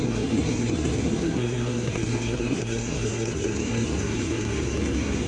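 ATV engine running at a steady, even level while the quad is ridden along a dirt track.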